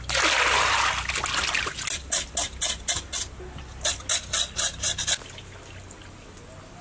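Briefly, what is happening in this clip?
Water pouring and splashing as a raw pig's leg is washed in a metal basin, with a quick run of rhythmic washing strokes.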